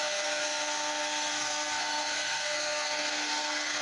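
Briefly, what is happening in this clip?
Four-spindle 3D CNC router (STYLECNC STM1325-4) running, its spindles carving wooden workpieces turned on rotary axes. A steady high whine from the spindle motors sits over a constant hiss of cutting.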